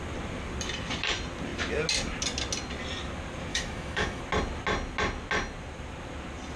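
Hand hammer striking the hot steel tines of a forged barbecue fork on an anvil to bend them: a few scattered blows and lighter taps, then a quick run of five sharp strikes in about a second and a half.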